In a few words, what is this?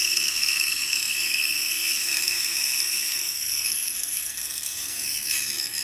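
scroll saw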